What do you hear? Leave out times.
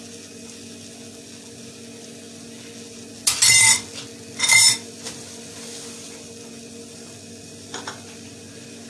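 Kitchenware clinking and knocking.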